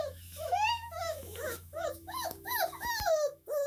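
Twenty-day-old Great Dane puppies whimpering and squeaking in short rising-and-falling cries, about two or three a second. A single low thump about three seconds in.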